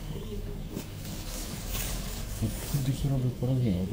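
Low steady hum of shop background, then a person's voice talking indistinctly from a little under three seconds in.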